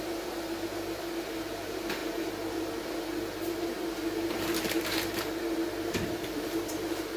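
Steady hum and hiss of kitchen appliances running, including an electric kettle heating water. About four and a half seconds in come a few light clicks and clatters, then a soft knock.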